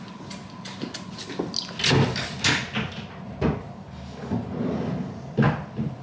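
Knocks and clicks from a tall built-in wardrobe cabinet. Its door opens with two loud clacks about two seconds in, followed by scattered knocks as things are handled on its shelves.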